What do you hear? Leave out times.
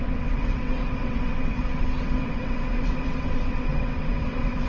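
Siemens Combino tram heard from the driver's cab: a steady electrical hum over a low rumble, holding one pitch throughout.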